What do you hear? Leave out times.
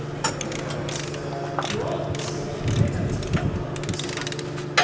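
Irregular sharp metallic clanks and clicks, a few ringing briefly.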